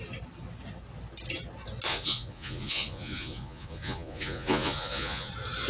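Close, quiet eating and food-handling sounds: two sharp clicks about a second apart, then a few softer small noises, as flour tortillas are torn and folded.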